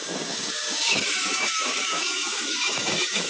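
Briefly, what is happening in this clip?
Large wood lathe spinning a workpiece while a turning tool cuts it, giving a steady, high, wavering whine over a hiss of cutting.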